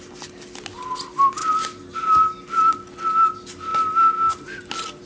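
A person whistling one long, nearly level note that starts about half a second in, steps up twice in pitch and stops about four and a half seconds in, over short clicks and slaps of trading cards being shuffled and sorted by hand.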